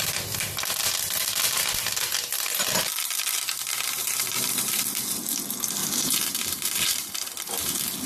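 Fresh curry leaves frying in hot oil in a ceramic pan, crackling and spitting hard, the crackle thinning out a little near the end.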